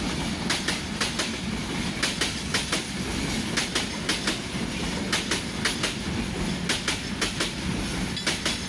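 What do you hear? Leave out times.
A diesel locomotive hauls a passenger train past: the engine's hum grows louder as it approaches.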